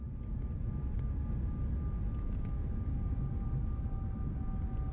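Cabin noise of a CRJ-900 regional jet rolling out on the runway just after touchdown. A loud, steady rumble of jet engines and wheels on the runway rises about half a second in, with a faint steady whine from the engines above it.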